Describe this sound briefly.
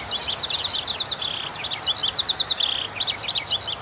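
A continuous chorus of birds chirping in the trees: many quick, high, falling notes overlapping without a break.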